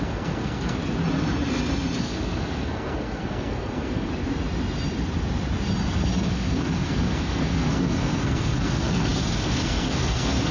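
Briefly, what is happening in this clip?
Freight train cars, mostly tank cars, rolling past with a steady low rumble of steel wheels on rail.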